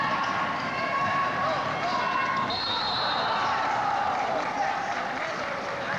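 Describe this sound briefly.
Basketball gym sound: players and spectators calling out and chattering, echoing in the arena.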